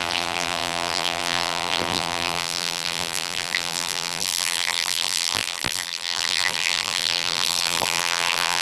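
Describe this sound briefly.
Batter-coated cauliflower florets deep-frying in hot oil in a wok, a steady sizzle full of small crackles.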